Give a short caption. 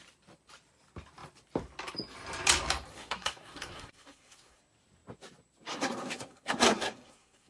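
Handling noise from a phone being moved about: fabric brushing against the microphone.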